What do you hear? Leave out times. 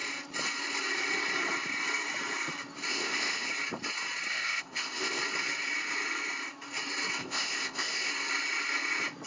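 Hand-held turning tool cutting a wooden vase blank spinning on a wood lathe: a steady scraping hiss of shavings coming off, broken by brief gaps here and there.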